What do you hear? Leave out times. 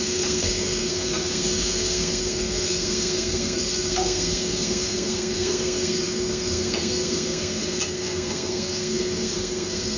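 Hot oil sizzling and bubbling around spring rolls deep-frying in a pot, with diced meat sizzling in a wok as a spatula stirs it and now and then taps the pan.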